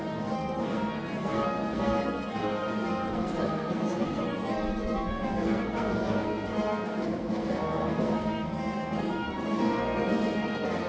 Prague Castle, Changing of the guard
standing by the gate during the ceremony.